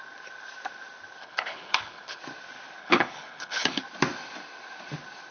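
Handling noise as a Sony Xperia Z5 Compact smartphone is turned in the hand and set down on top of an Xperia Z3+ on a tabletop: a handful of light taps and knocks, the loudest about two and a half seconds in. A faint steady high whine runs underneath.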